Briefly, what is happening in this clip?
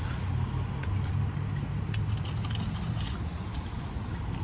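Steady low hum of a car idling, heard from inside the cabin, with scattered faint clicks from handling food and a plastic sauce cup.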